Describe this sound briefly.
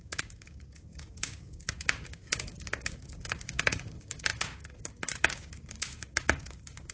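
Logs burning in a wood fireplace, crackling and popping in quick, irregular snaps over a low steady rumble.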